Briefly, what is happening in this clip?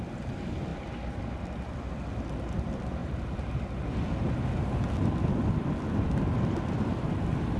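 Low, steady rumble of a tugboat's engine working against a cargo ship's hull, mixed with wind buffeting the microphone.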